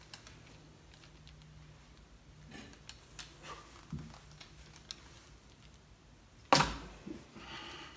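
Wrench turning a compound bow's limb bolts to bring the draw weight down: scattered small clicks and knocks of tool on bow, with one sharper knock near the end.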